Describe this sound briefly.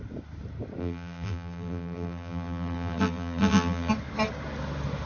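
Heavy diesel trucks passing close by with engines rumbling, and short truck horn blasts.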